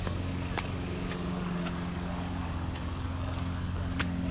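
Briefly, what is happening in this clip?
Steady low hum of city traffic, with scattered sharp clicks and taps over it.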